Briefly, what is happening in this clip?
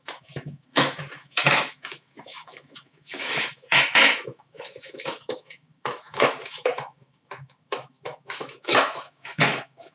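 Irregular knocks, scrapes and rustles of an Upper Deck The Cup hockey card box being unpacked: the cardboard box and the metal tin inside it handled and opened.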